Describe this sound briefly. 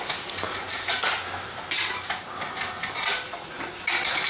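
Air hose being retracted onto a spring-driven hose reel.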